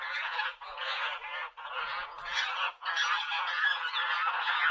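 A flock of ducks quacking, many calls overlapping almost without a break.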